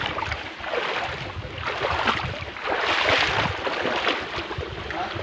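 Irregular crunching and scuffing of footsteps over rocks and dry leaves along a creek bed, over a steady rushing noise.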